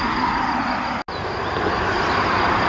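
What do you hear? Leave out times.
PKP class SU45 diesel locomotive hauling passenger coaches past, its engine running steadily under the noise of the train rolling along the track.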